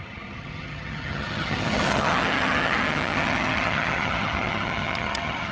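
A car passing on the adjacent road: tyre and engine noise swells to a peak about two and a half seconds in, then fades slowly as the car draws away ahead.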